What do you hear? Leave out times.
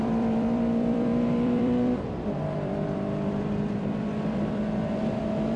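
Modified Subaru BRZ's naturally aspirated flat-four, with a catless exhaust and header, at full throttle heard from inside the cabin.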